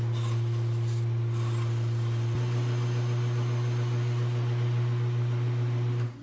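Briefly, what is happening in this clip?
Bandsaw motor running with a steady hum while the blade rasps through a block of tupelo wood.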